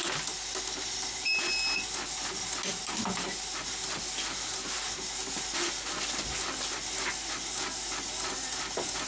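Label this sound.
printer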